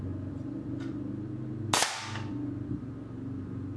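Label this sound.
air cannon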